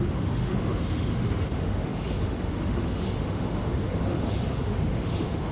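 Outdoor ambience: a steady background hiss with a few short, high bird chirps now and then.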